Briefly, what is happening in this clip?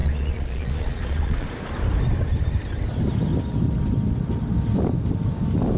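Wind buffeting the microphone in gusts, a heavy rumble over the wash of small waves breaking on the breakwater rocks.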